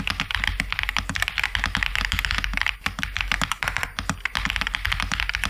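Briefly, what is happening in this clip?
Continuous, fast typing on a Royal Kludge RK M87 mechanical keyboard in its stock, unmodified form: a dense, unbroken run of keystroke clacks.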